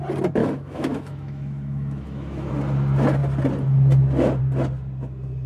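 Several short clicks and knocks of parts and tools being handled in a car's engine bay, over a steady low hum that grows louder toward the middle.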